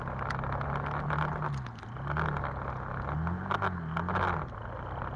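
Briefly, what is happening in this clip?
Motorcycle engine pulling through the gears.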